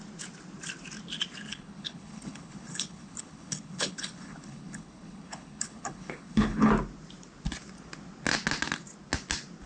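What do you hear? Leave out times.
Clear glitter slime being handled and pressed with the fingers, making irregular sticky clicks and pops.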